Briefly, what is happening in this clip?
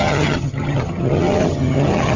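Off-road UTV buggy engine revving hard under load on a hill climb.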